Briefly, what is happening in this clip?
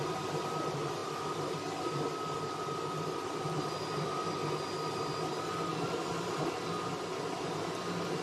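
A river cruise boat's engine running steadily under way, a constant drone with a steady hum, heard from aboard the boat.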